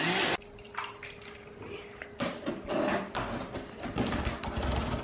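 Countertop blender with a glass jar running on strawberries and blueberries, with a laugh over it, then cutting off suddenly about half a second in. Quieter scattered knocks and handling noises follow.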